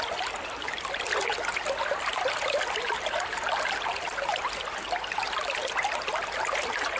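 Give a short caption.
Small stream of water pouring from an inlet into a koi pond, a steady trickle and splash on the pond surface.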